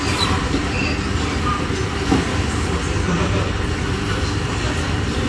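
Steady low background rumble with no distinct events, its level flat throughout.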